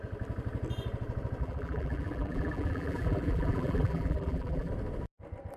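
Motorcycle engine running with a fast, even pulse. The sound cuts out completely for a moment about five seconds in.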